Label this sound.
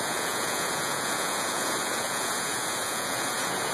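air nozzle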